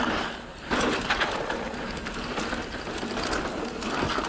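Kona Satori mountain bike riding fast on a dirt singletrack: steady tyre noise on packed dirt and leaf litter, with knocks and rattles from the bike over bumps and wind rushing past the microphone. A sharper jolt comes about a second in.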